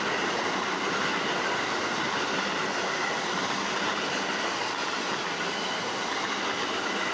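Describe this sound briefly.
New York City Subway trains running past the platform, one after another: a steady rumble with clickety-clack of wheels over the rail joints and some wheel squeal.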